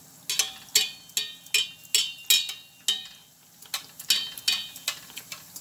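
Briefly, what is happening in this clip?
Metal spoon clinking repeatedly against a stainless steel saucepan as hot oil is spooned over dough rounds deep-frying in it, over a steady low sizzle of the oil.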